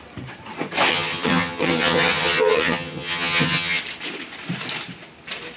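Paper wrapping and a cardboard box rustling and crinkling as hands rummage through a box of mangoes, with small knocks and clicks. It is busiest in the first half, then softer.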